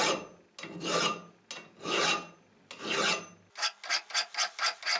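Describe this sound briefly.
Hand file rasping across the steel of a railroad-track anvil's corner, truing it by hand.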